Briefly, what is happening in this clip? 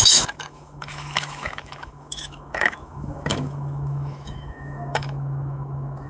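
Scattered clicks and taps of a cutting wheel being fitted and tightened on an angle grinder with a pin spanner.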